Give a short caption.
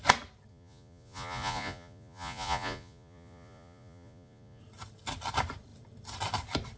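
Kitchen knife finely chopping onion on a cutting board: irregular runs of quick knife strikes, with some longer scraping strokes between them.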